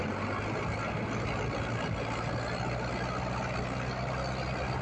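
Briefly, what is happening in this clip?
Heavy truck's diesel engine running hard under load as its wheels churn through deep mud.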